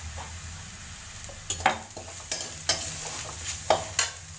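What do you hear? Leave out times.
A metal spatula scrapes and knocks irregularly around an aluminium kadai as sliced onions and ground spices are stirred, over a steady sizzle of frying in oil.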